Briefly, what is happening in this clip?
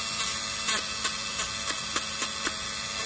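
A Dremel rotary tool with a sanding drum runs at a steady whine, grinding down a dog's toenails. The drum is tapped against the nail over and over, giving many brief grinding scrapes over the motor's tone.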